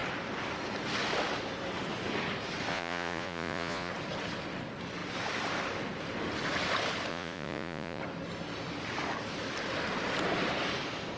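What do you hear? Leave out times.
Small waves washing against the shore.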